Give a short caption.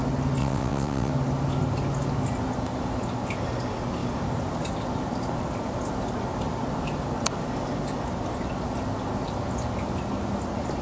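Aquarium filter running: a steady trickle of water over a low hum, with a few sharp clicks scattered through.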